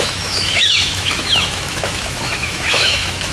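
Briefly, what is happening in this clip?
Birds chirping and calling over a steady outdoor hiss.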